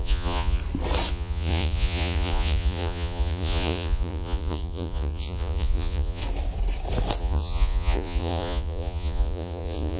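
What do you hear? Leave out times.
Crunching and chewing of crushed ice dusted with matcha powder, close to a clip-on microphone: a dense, unbroken run of crisp crackles.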